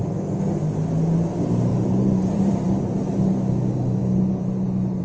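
A motor running with a low, steady hum; its pitch shifts slightly about one and a half seconds in.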